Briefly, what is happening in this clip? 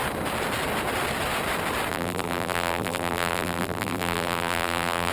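Steady rush of airflow over a GoPro camera mounted on a Hobbyking Bixler model plane in flight: an even, loud noise that does not let up.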